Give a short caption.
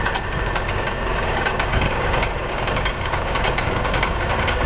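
Farm tractor's diesel engine running steadily under load as it pulls a mini cable plough through the soil, laying fibre duct, with a dense, rapid rattling throughout.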